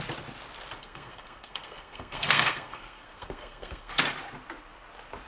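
A wire freezer basket being lowered and settled into a bottom-freezer drawer: a scraping rattle of metal wire near the middle, then a sharp clack about three and a half seconds in as it drops into place, with lighter knocks around them.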